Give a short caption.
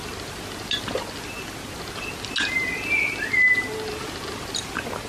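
Drinking grape soju straight from a glass bottle at close range.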